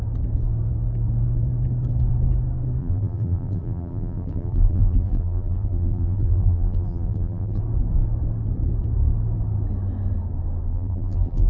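Car engine hum and tyre noise heard from inside the cabin while driving steadily along a paved road; the engine note steps down slightly about four and a half seconds in.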